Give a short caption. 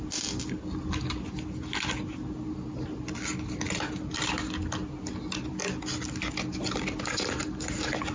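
Irregular light clicks and taps of handling: wire body clips being pulled from a 1:28-scale RC car and its plastic body shell lifted off the chassis.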